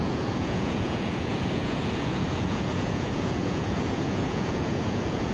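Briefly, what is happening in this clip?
Floodwater rushing out through the opened spillway gates of a dam and churning in the channel below, a loud, steady rush of water.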